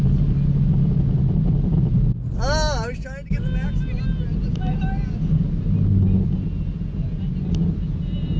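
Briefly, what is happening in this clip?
Supercharged car engine heard from inside the cabin on a full-throttle drag-strip pass.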